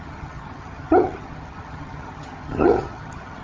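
A dog giving three short barks, about a second and a half apart.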